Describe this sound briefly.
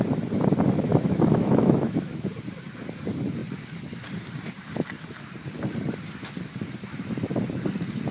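Wind buffeting the microphone.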